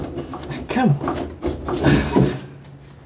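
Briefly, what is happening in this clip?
Tight plastic back cover of a CRT television being pried and pulled loose: a series of sharp plastic clicks and knocks from the housing and its clips.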